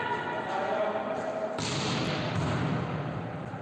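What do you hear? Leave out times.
Indoor volleyball in an echoing sports hall.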